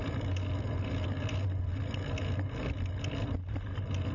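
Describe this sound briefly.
Steady low rumble of wind and road vibration picked up by a GoPro Hero 2 mounted on a bicycle's seat post while riding in city traffic, with a strong low hum and scattered small knocks.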